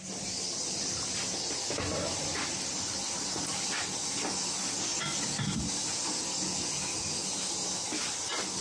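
Beaten eggs with chopped chorizo sizzling in a nonstick frying pan: a steady hiss with a few small knocks and clicks, fading just before the end.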